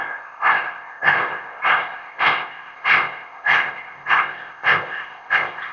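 Virginia & Truckee 4-6-0 steam locomotive No. 25 working slowly, its exhaust chuffing in an even rhythm of about three chuffs every two seconds, each sharp at the start and fading away.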